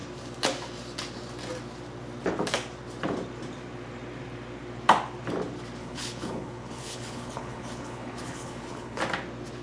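Foam mat tiles and a utility knife being handled on a wooden board: scattered light taps and knocks, with one sharp click about five seconds in, over a steady low hum.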